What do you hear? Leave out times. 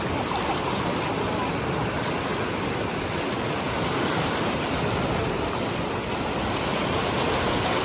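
Receding floodwater flowing with a steady rushing noise.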